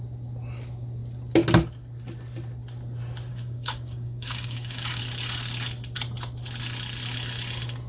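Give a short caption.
Small metallic clicks and clinks as a True Temper 327 spincast reel and hand tools are handled.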